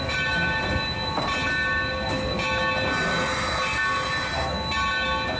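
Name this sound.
locomotive bell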